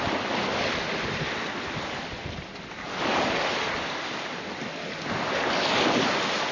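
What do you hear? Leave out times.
Sea rushing and splashing along a sailing yacht's hull under way in open-ocean swell, with wind buffeting the microphone.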